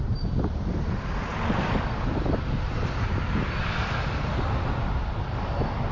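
A Toyota RAV4 driving slowly on a town street, with a steady low rumble of engine and road noise. A passing motor scooter swells up and fades about three and a half seconds in.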